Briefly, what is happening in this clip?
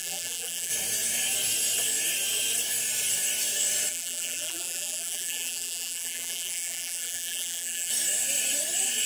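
Lizz rotating hot-air brush running.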